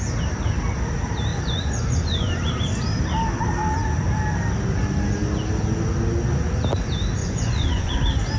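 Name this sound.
rooster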